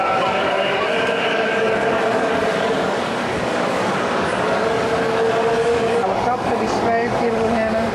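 A gondolier singing in an opera style, with long held notes, over a steady hubbub of crowd voices.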